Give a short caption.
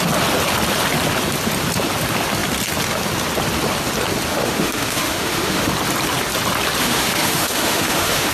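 Woody debris front of a flash flood moving down a dry wash: a steady rushing crackle of tumbling branches and logs, with many sharp clicks and snaps of wood throughout.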